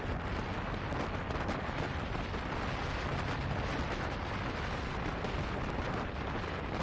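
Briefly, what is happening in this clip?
Heavy wind rushing over the microphone of a cruiser motorcycle riding at road speed, with the motorcycle's engine running underneath.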